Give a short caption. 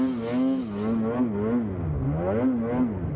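Polaris Khaos 9R snowmobile's two-stroke engine under throttle.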